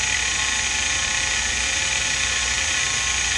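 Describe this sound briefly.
Quantum ProDrive 80S 3.5-inch SCSI hard drive running at 3600 RPM: a steady whine of several tones over a low hum.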